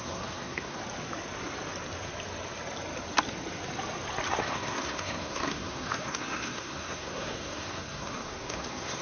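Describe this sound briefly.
Kayak sitting in shallow lake water: faint lapping and dripping water around the hull.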